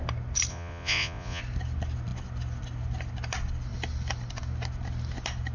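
Small metallic clicks and ticks of a long-shafted driver turning a plug down into a Kohler XT675 lawnmower carburetor body, with two sharper clicks about three and a half and five and a half seconds in.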